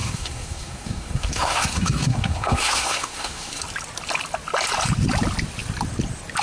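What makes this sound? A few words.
footsteps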